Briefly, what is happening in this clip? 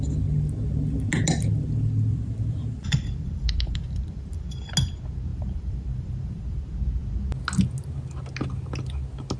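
Metal spoon stirring yogurt and chopped strawberries in a glass mug, with scattered clinks of spoon against glass and soft squishing, over a low steady hum.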